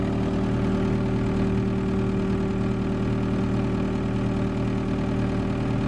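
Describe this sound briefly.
Diesel engine of a 2009 Airman PDS185S towable air compressor, a Nissan TD-27 four-cylinder, running at a steady idle.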